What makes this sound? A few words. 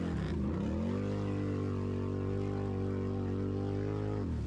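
ATV engine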